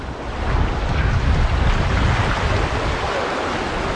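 Sea waves washing and splashing against a rocky shoreline, with wind buffeting the microphone in a low, gusting rumble.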